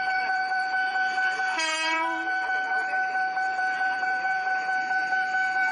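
Level crossing warning alarm sounding steadily while a KAI Commuter electric train crosses, and about two seconds in the train gives one short horn blast, under a second long.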